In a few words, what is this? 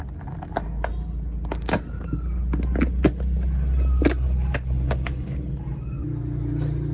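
snack packaging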